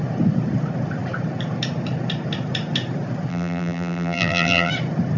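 Rose-ringed parakeet calling: a quick run of about seven short, high chirps about one and a half seconds in, then one wavering, meow-like squawk just under a second long near the end.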